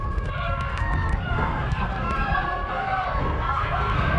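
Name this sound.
shouting voices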